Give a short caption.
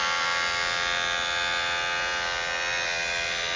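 Electric gear motors of a Huina radio-controlled toy excavator in CAT 322D livery, buzzing and whining steadily as the upper body swings and the boom and arm move; the pitch wavers slowly as the load changes.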